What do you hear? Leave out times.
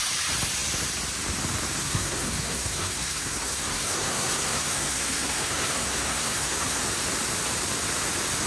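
Compressed air hissing steadily out of an opened ball valve on a piston air compressor's tank. The tank is being bled down from 8 bar so the pressure switch will cut the compressor back in.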